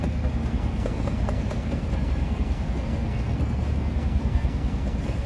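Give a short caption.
Indian passenger train coach in motion, heard from inside: a steady, loud low rumble of the running train.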